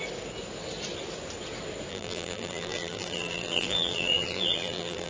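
Steady outdoor background noise with a thin, high constant tone. A bird gives a short series of warbling chirps about three to four and a half seconds in.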